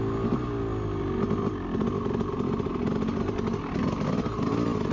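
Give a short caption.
Yamaha YZ250 two-stroke motocross bike being ridden hard on a track, its engine note sweeping up and down again and again with throttle and gear changes.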